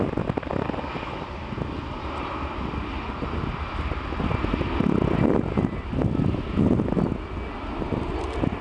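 Airbus A320's twin jet engines at takeoff power as the airliner accelerates along the runway: a steady, rushing engine noise with a thin high whine over it.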